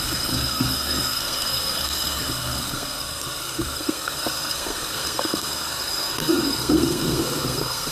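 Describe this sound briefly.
Underwater sound picked up through a camera housing.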